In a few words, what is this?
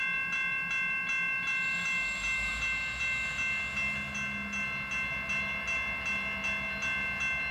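locomotive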